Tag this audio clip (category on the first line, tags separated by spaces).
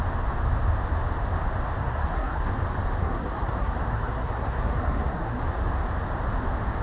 Soundscapes > Nature
alice-holt-forest nature raspberry-pi